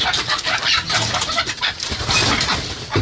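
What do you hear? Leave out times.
Chukar partridges calling in a continuous chatter of short, rapidly repeated notes, with a few wing flaps as a bird flutters up.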